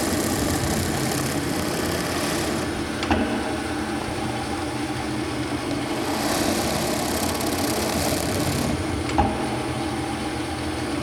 Sound effects > Other mechanisms, engines, machines
Bench drill,wood drilling
Effects recorded from the field.
accurate, bench, carpentry, construction, crafting, drill, drilling, holes, industrial, manufacturing, power, precision, press, stationary, tools, vertical, wood, woodworking, workshop